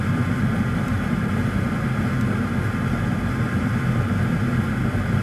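Steady low hum and hiss of background machinery, even throughout with no distinct events.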